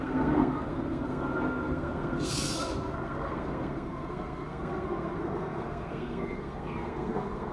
Branik station; announcements, train in & out, atmosphere, Praha-Braník, Praha, Czechia - Branik station; announcements, train in & out, atmosphere
Small station atmopshere. There are 4 trains per hour here. A blackbird sings in the mid distance.